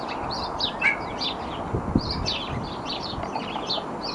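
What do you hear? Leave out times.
Small garden songbirds chirping and twittering in quick, short high notes throughout, with an occasional brief rising call.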